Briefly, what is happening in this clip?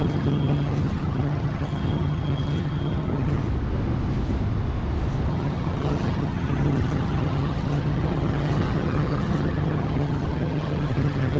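Steady low rumble of wind buffeting the microphone.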